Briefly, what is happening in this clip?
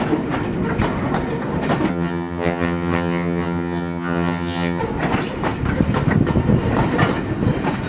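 Freight wagons of a very slow train rolling past close by: a steady rumble of steel wheels on rail, with irregular clicks and clanks as the wheels cross the rail joints.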